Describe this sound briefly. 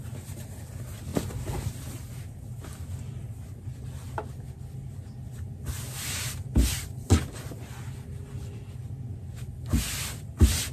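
Fabric rustling and a stiff cardboard comic book board tapping and sliding on a cutting mat as fabric is folded around it: scattered light taps and brief swishes over a steady low hum.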